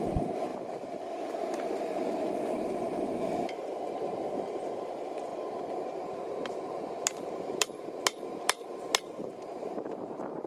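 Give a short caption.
Hand hammer striking a red-hot steel bar clamped in a vise, each blow a sharp metallic clang with a high ring.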